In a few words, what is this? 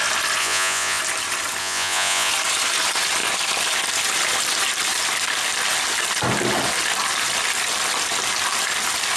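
frying chicken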